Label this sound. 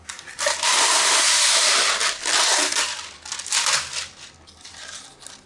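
baking paper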